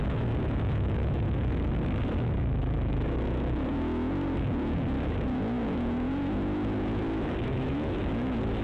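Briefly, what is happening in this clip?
Motocross bike engine heard from the bike itself, loud, its revs rising and falling over and over as it is ridden hard around the track.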